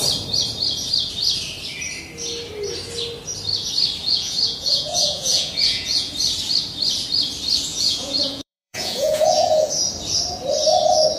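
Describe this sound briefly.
Birds chirping in quick high trills.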